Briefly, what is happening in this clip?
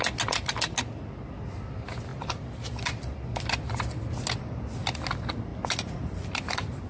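Runs of quick small clicks from a removed car starter motor as its pinion drive is turned by hand, the overrunning clutch ratcheting.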